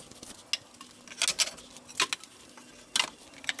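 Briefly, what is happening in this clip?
Irregular knocks and clatters of wooden boards and offcuts being picked up, moved and stacked.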